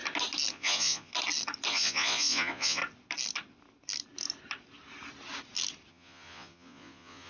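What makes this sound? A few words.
ratchet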